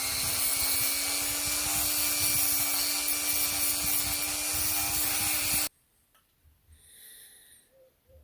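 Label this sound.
rotary tool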